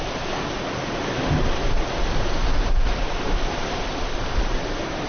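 Wind buffeting the microphone over the rush of the sea around a sailing boat under way, with a heavy low rumble that gusts louder about one and a half seconds in.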